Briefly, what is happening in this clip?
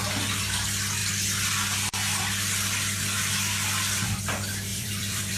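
Water running from a handheld shower sprayer into a filled bathtub: a steady hiss, with a steady low hum underneath.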